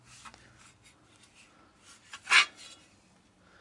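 Flanged copper boiler plates being handled and rubbed against hands and bench: faint rubbing and scraping, with one brief louder scrape about two and a half seconds in.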